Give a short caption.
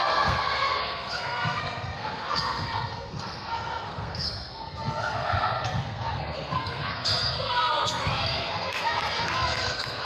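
Indoor volleyball play on a hardwood gym floor: a ball bounced on the floor and struck in a rally, with repeated sharp impacts. Players and spectators call and shout over them, echoing in the large hall.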